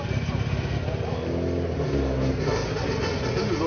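Rally car engine running at low revs with a throbbing beat, its pitch changing about halfway through, over people talking.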